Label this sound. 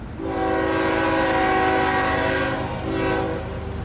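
train horn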